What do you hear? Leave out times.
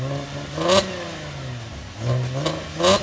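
Fifth-generation Chevrolet Camaro engine revved at a standstill in a series of throttle blips, about six in all, each rising quickly and dropping back toward idle.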